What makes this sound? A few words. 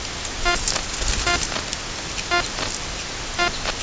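animal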